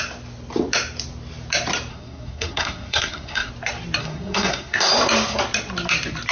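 A spoon clinking and scraping against a glass mixing bowl while stirring a thick, creamy casserole mixture, mixed with a knife tapping on a wooden cutting board as cooked chicken is cut up. The taps come irregularly, with a louder, longer clatter about four and a half seconds in.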